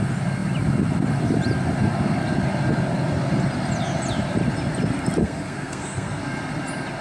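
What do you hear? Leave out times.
Low, steady rumble of a distant Norfolk Southern freight train approaching, with uneven gusts buffeting the microphone and faint high chirps above it.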